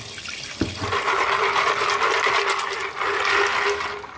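Kitchen faucet spraying water into a plastic jug of raw peanuts to rinse them: a steady hiss of running water with a steady low hum under it. It starts with a short knock about a second in and stops shortly before the end.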